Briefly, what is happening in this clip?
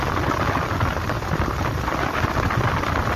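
Wind rushing over a handlebar-mounted microphone on a moving Bajaj Pulsar 150 motorcycle: a steady noisy rush with low rumble that covers the engine.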